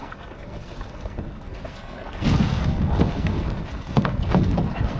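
Kayak paddles dipping and splashing in the sea, with wind on the action camera's microphone. It gets louder about two and a half seconds in, with separate splashes after that.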